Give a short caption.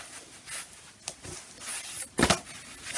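Handling noises: cloth rustling with several sharp knocks and clicks as pieces of stitched linen and a board are moved and set down.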